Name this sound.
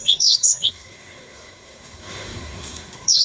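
tit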